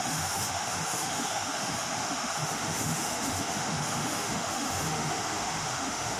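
Steady background hiss with a faint low hum beneath it.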